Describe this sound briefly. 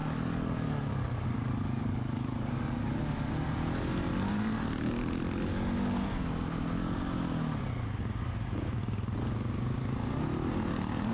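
Large single-cylinder off-road motorcycle engine being ridden, its pitch rising and falling again and again as the throttle is opened and closed.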